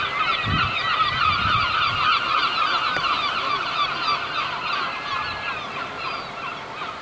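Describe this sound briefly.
A large flock of seabirds calling together, many short overlapping calls.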